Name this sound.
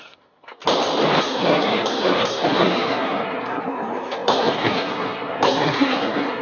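rifle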